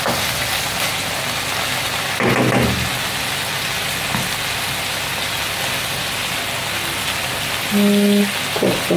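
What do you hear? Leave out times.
Chicken pieces and sliced onions frying in a pan with a steady sizzle. A wooden spatula now and then knocks and scrapes against the pan as the chicken is stirred.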